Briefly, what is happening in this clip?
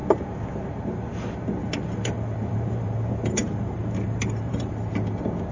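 Scattered sharp metallic clicks and knocks of hand tools working on a wheel loader's parking brake, over a steady low hum.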